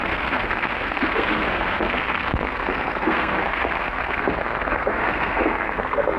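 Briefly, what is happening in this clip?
Steady hiss and crackle of an old radio broadcast recording.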